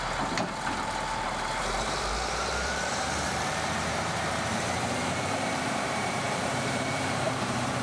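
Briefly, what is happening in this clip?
Caterpillar D7R crawler bulldozer's diesel engine revving up and down several times as the machine tracks and turns, with a high whine that rises and falls with the revs over a steady low rumble.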